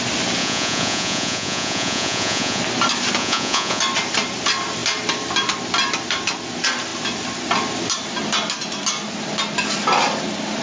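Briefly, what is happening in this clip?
Chopped ribeye sizzling on a flat-top griddle while steel spatulas chop and scrape it, making rapid clicks and taps of metal on the steel plate.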